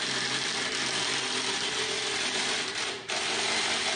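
Cordless drill running steadily, driving a bolt on a snowmobile's front ski and suspension, with a short stop about three seconds in.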